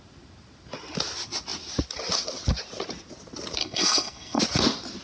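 Small plastic toys and a plastic playset being handled: after a brief hush, scattered light rustling with several sharp clicks and knocks as plastic pieces are moved and tapped together, the loudest knocks about three and a half and four and a half seconds in.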